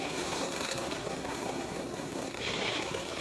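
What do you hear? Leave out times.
Freefall wind rushing over a skydiver's camera microphone, a loud, steady roar.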